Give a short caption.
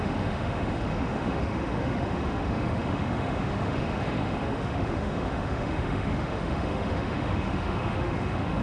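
Steady low outdoor rumble.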